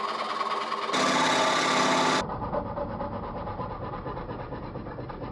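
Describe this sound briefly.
Workshop power tools working wood in a run of short clips joined by abrupt cuts: a drill press boring holes and a Ryobi 405 mm scroll saw cutting out letters, its blade running up and down in a fast, even rhythm.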